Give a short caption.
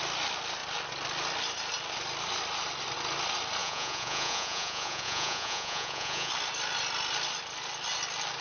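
Homemade stump grinder, a Briggs & Stratton 4.5 hp vertical-shaft edger engine, running under load while its 10-inch carbide-tipped saw blade grinds into a hard mulberry stump, a steady rasping of wood being chewed over the engine.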